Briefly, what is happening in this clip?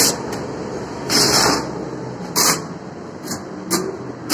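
Steel notched trowel spreading tile adhesive on the back of a stone slab: irregular scrapes and sharp clicks of the trowel on the slab and on the bucket, a dozen or so.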